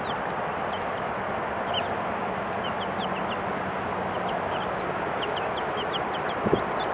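Young chickens peeping with many short, high, falling chirps over a steady outdoor hiss. A few louder low bumps come near the end.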